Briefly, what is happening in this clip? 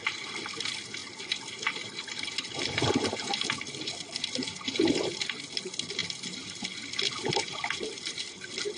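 Scuba diver breathing through a regulator underwater.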